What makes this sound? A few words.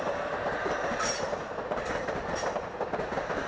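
train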